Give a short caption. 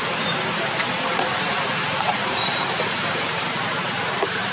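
Steady high-pitched drone of insects, with a few short sharp clicks scattered through it.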